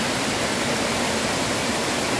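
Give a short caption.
Small waterfall pouring over a stone weir into a river pool.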